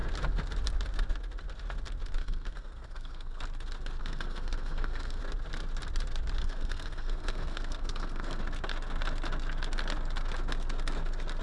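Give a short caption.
Hail and heavy rain hitting a car's roof and windshield, a dense stream of sharp ticks over a steady hiss, heard from inside the car.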